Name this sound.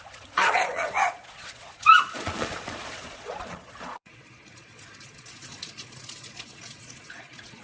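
dog, water tap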